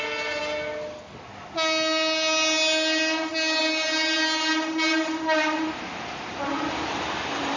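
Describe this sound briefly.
Indian Railways locomotive horns.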